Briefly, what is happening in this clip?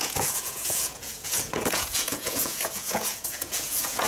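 Paper rustling and handling as a printed instruction booklet is opened and its pages turned, with scattered sharp clicks and knocks.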